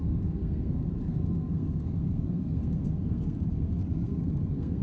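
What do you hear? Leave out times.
Steady low rumble of an Airbus A350-900's cabin in flight: its Rolls-Royce Trent XWB engines and airflow over the fuselage, as heard from an economy seat.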